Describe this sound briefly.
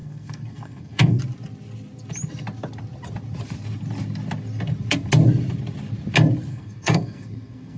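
Plastic push-in clips snapping loose as the clipped-in trim bar along the top of a 2003 Chevrolet Silverado's back cab wall is pulled off by hand: about half a dozen sharp snaps.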